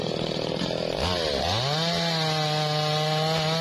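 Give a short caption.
Two-stroke gasoline chainsaw sawing through felled teak limbs.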